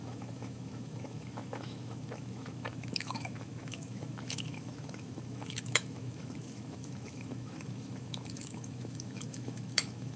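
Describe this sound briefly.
Close-miked chewing of a spoonful of vegetable stir fry, with soft wet mouth clicks, over a steady low hum. A spoon scoops in the bowl.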